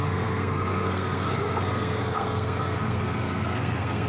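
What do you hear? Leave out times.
Hitachi crawler excavator's diesel engine running steadily close by, a constant low drone.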